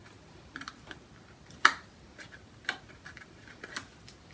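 Scattered light clicks and taps of small kraft-cardboard boxes being handled over a board, with one louder knock near the end.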